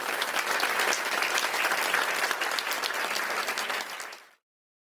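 Audience applauding, a dense steady patter of many hands clapping at the close of a talk, which cuts off suddenly about four and a half seconds in.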